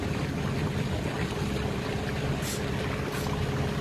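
A small boat's motor running steadily at low speed, a low even hum under the rush of water and wind, with two brief hisses in the second half.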